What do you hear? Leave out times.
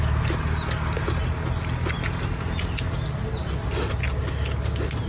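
Eating noises.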